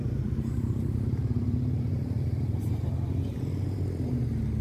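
A motor engine running with a low, steady rumble and a fast, even pulse, easing off just after the end.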